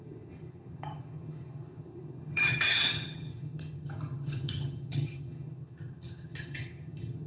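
Cutlery and dishes being handled: one loud ringing clink about two and a half seconds in, followed by several lighter clicks and taps, over a faint low hum.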